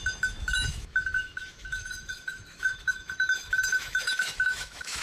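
Small metal bell on a Brittany bird dog's collar, jingling in quick, uneven strikes as the dog moves. It stops shortly before the end, when footsteps rustle through dry leaves.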